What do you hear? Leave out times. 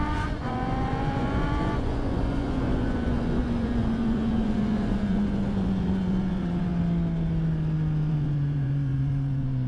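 Triumph Street Triple's inline three-cylinder engine revving out under hard acceleration.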